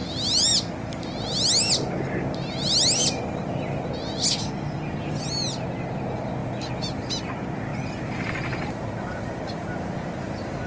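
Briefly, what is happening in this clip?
Female wood duck calling: short repeated calls.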